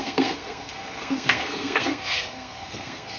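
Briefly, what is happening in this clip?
Thin wooden rolling pin rolling flatbread dough on a round wooden board, with irregular light wooden knocks and rubbing as the pin is pushed back and forth.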